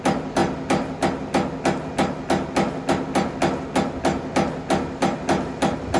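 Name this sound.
punch press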